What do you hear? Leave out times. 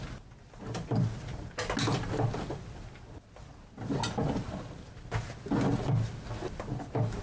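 Washing machine control panel beeping several times in short, high tones as its buttons are pressed.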